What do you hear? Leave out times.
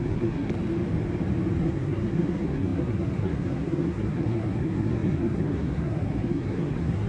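Steady ambient hum of a powered Airbus A320 cockpit: an unchanging drone from the aircraft's running ventilation and systems, with a constant low tone.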